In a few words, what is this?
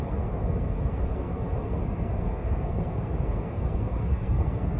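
vehicle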